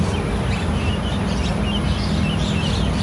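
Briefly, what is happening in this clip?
A flock of Javan mynahs calling, many short overlapping calls throughout, over a steady low background rumble.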